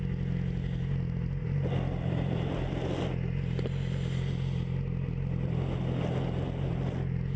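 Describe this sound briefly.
Yamaha YZF-R6 sportbike's 600 cc inline-four engine running steadily at low revs, its pitch holding even throughout.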